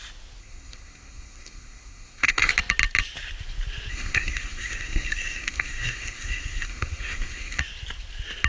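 Runners' footsteps on a leaf-covered woodland trail with rustling of leaves and undergrowth, and now and then a sharp knock. A quick rapid clatter about two and a half seconds in is the loudest sound.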